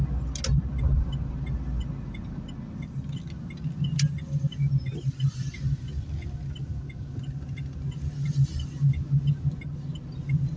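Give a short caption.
Low engine and road rumble heard inside an Opel Meriva's cabin while driving slowly.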